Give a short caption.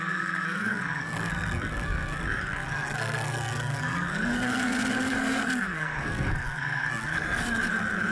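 The four brushless outrunner motors and propellers of a small quadcopter, Turnigy Aerodrive SK3 2826-1130kv, heard close up from the airframe: a steady whine whose pitch swells up and falls back several times as the throttle is pushed and eased off.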